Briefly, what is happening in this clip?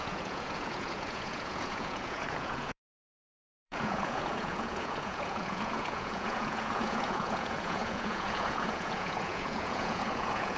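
Mountain stream rushing and splashing over boulders in a steady wash of water noise.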